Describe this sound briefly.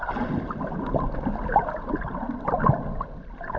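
Water sloshing and gurgling around a GoPro Hero11 held underwater while snorkeling, muffled.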